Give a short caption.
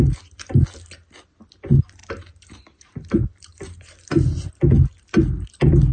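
Close-miked chewing of paratha with paneer curry: wet mouth sounds in irregular runs of quick strokes with short pauses between them.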